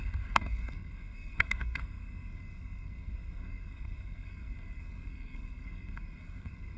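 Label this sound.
camera handling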